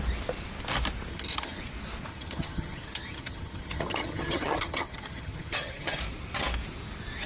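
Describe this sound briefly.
Wood fire crackling in a small metal fire stand, with scattered sharp pops and clicks.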